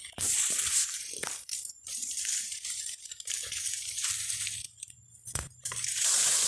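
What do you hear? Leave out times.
Irregular bursts of rustling and crunching: footsteps in dry leaf litter and brush swishing past as a person pushes through dense undergrowth, with sharp snaps of twigs in between.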